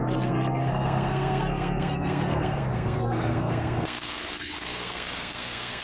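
A vehicle engine idling steadily, cut off abruptly about two-thirds of the way in, leaving only a steady hiss of room noise.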